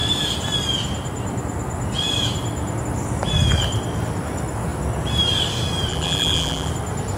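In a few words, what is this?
blue jay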